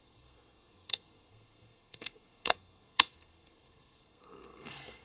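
Walther LGR air rifle's action being worked by hand while reloading: four sharp mechanical clicks over about two seconds, the last one the loudest. A short, soft rustle follows near the end.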